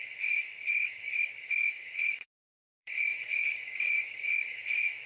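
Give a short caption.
Cricket chirping.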